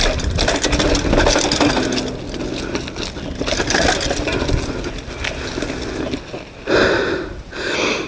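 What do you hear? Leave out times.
Mountain bike clattering and rattling over a rough dirt trail descent, with frequent knocks from roots and bumps.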